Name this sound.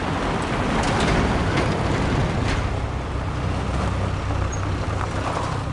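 car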